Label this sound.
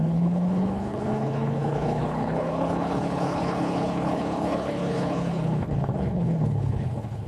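car engine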